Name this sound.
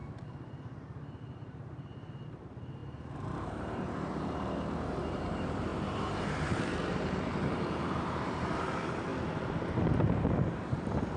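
scooter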